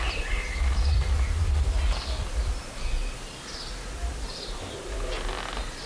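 Outdoor background sound: a low, uneven rumble with faint, short bird chirps now and then.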